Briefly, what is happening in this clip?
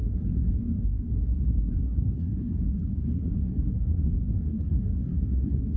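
Cabin noise inside a jet airliner during the takeoff roll: the engines at takeoff power and the wheels running on the runway make a steady low rumble heard through the cabin.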